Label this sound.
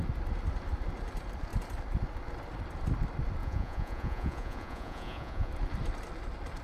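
wind noise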